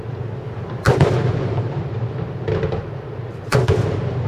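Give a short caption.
Aerial fireworks shells bursting in loud booms.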